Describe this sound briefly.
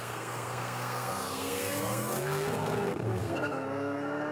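V8 race cars accelerating at full throttle in a drag race.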